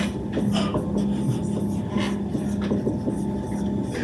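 Dry-erase marker writing on a whiteboard: a run of short scratchy strokes and squeaks as brackets are drawn one after another.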